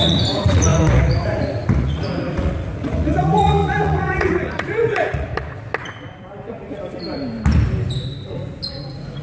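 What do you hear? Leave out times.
Basketball bouncing on a sports-hall court, with repeated knocks of the ball and players moving, echoing in the large hall.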